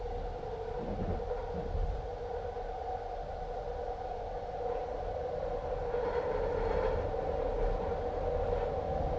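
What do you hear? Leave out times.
A vehicle running steadily: a two-tone motor whine over a low rumble, with a few low thumps.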